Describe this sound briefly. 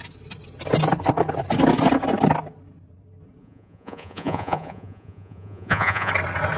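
Brittle objects crunching and crackling as they are crushed under a car tyre, in three bursts of dense cracking.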